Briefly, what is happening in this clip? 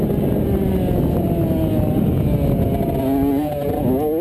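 Kawasaki KX65 two-stroke motocross bike engine, heard on board at race pace: its pitch climbs and drops over and over as the rider accelerates, shifts and backs off for corners.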